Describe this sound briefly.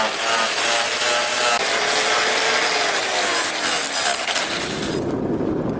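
Angle grinder with a sanding disc grinding a leaf-spring steel axe head, its motor whine dipping and recovering in pitch again and again as it is pressed into the steel.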